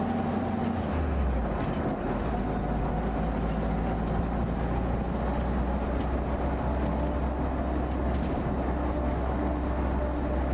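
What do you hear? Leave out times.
Jeep's four-cylinder engine and drivetrain running on the move, with a thin whine that climbs slowly as the Jeep gathers speed.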